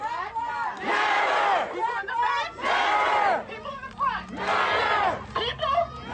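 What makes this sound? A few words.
crowd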